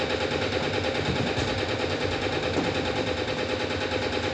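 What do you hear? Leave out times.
A machine running with a steady, fast rattle.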